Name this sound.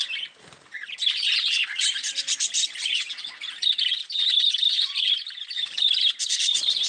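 budgerigar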